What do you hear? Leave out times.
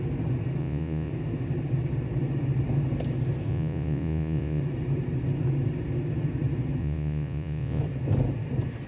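Car driving slowly, its engine and tyre noise heard from inside the cabin as a steady low rumble.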